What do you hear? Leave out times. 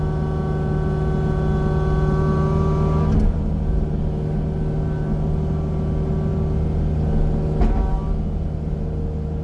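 Engine of a heavy land-clearing machine running steadily.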